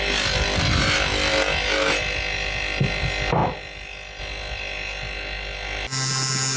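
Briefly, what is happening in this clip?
DeWalt bench grinder motor running with a steady hum, its wheel spinning. Metal parts are pressed against the wheel several times, each one a short burst of grinding.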